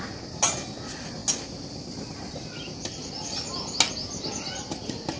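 A metal flour sieve being tapped and shaken over a steel plate while sifting gram flour, giving a few sharp clicks and knocks, over a steady high chirring of insects with a few bird chirps.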